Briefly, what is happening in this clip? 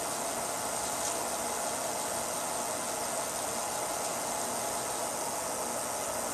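Milling machine cutting chrome-plated 1045 steel as the cutter feeds into the centre of a leveling pad, a steady running whine mixed with the hiss of mist coolant spray.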